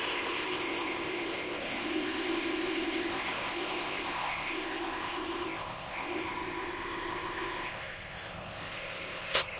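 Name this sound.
toy motor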